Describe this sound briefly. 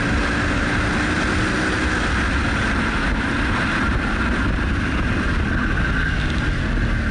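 Motorcycle engine heard from on board while riding, its pitch repeatedly rising and falling with throttle and gear changes, over a constant rush of wind noise.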